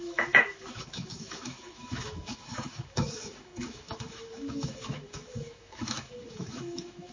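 Fingers working a wet spice paste around a stainless steel pan, making irregular squelching and scraping sounds against the metal. A faint, low, wavering tone runs underneath.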